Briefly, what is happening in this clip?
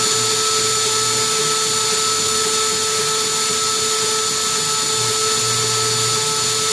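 Small tabletop CNC mill's spindle running with a steady high-pitched whine as its pointed engraving bit mills copper away around the traces of a printed circuit board.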